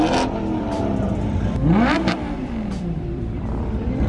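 Lamborghini Huracán's V10 engine being revved: the pitch climbs sharply about two seconds in and falls away again, with smaller revs dropping back near the start and the end.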